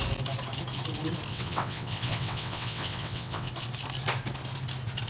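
Hand ratchet with a deep socket clicking in quick light runs as the cylinder head bolts are run down, over a steady low hum.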